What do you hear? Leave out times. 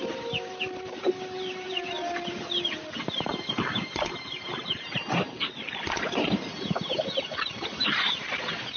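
Chickens clucking, with small birds chirping all through.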